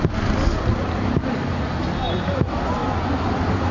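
Street traffic noise: a steady low engine hum under a haze of road noise, with a few sharp knocks about a second apart and faint voices in the distance.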